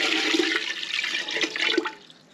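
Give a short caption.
Water poured from a stainless-steel pot into a clay pot over balls of pearl millet dough.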